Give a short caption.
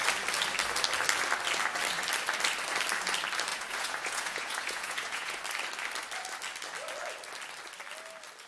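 Audience applause.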